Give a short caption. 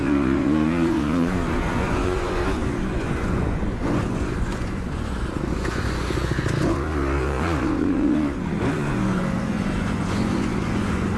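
Motocross bike engine being ridden hard, its pitch climbing and dropping over and over as the throttle is opened and closed.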